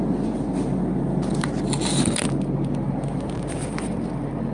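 Handling noise from a smartphone being picked up and moved: a few light clicks and one louder knock about two seconds in, over a steady low room hum.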